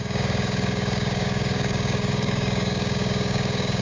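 Water pump motor running steadily with an even low chugging, pumping the pond dry through a hose.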